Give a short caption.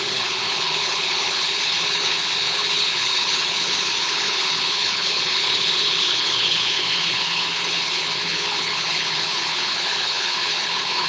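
CNC wood lathe turning a large wooden blank, a loud, steady machine whir with the hiss of the cutter taking wood off.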